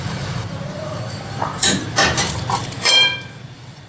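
Kitchen crockery clattering: a few light knocks, then one loud ringing clink about three seconds in, as a plate and spatula knock against glassware.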